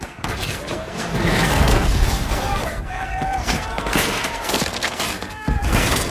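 War-film battle soundtrack: dense rifle and machine-gun fire with heavy explosions, the loudest blast about two seconds in and another near the end, under men's shouting.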